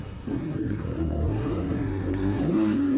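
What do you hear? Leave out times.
Motocross dirt bike engine revving up and easing off again and again as the rider works the throttle, its pitch repeatedly climbing and dropping.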